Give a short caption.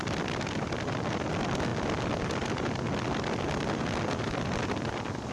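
Pet grooming blower running steadily, its air stream aimed close onto a dog's matted fur.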